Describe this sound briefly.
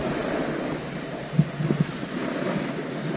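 Skis and a snowboard sliding over groomed snow: a steady hiss with a few faint knocks.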